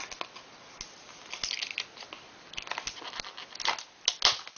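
Hands opening the retail packaging of an iPod case: packaging crinkling and rustling, with scattered small clicks and taps and a few louder handling noises.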